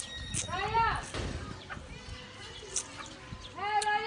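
A woman's short wordless vocal sound about a second in, with a few small clicks around it.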